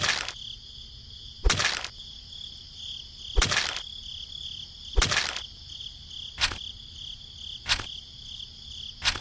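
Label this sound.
rooster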